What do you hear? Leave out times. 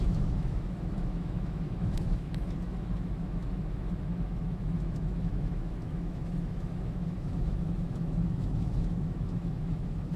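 Steady low rumble of a car's engine and tyres on asphalt, heard from inside the moving car's cabin.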